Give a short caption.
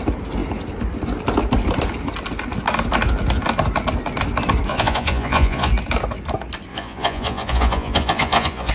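Phillips screwdriver turning screws into the plastic chassis of a Roborock robot vacuum, heard as a run of light, irregular clicks and scrapes with a few sharper taps.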